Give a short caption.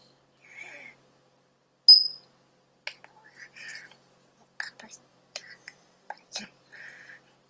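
Breathy mouth sounds, lip smacks and hand taps of a person signing in ASL, scattered short clicks and puffs with no spoken words.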